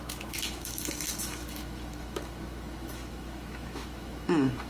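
Crisp crunching of a hard corn taco shell being bitten, a rapid run of cracks over the first second and a half, then quiet chewing. Near the end, a short hum from the eater, falling in pitch.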